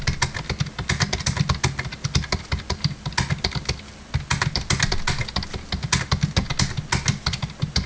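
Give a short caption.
Typing on a computer keyboard.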